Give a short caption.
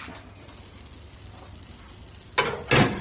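A few sharp clanks of a metal wire whisk against a nonstick frying pan of melted butter.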